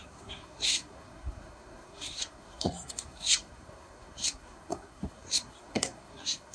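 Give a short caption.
A small blade slicing through a lump of kinetic sand: a quick, irregular series of short, crisp scratchy crunches, about a dozen of them.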